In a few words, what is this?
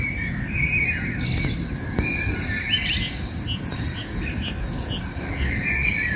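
songbirds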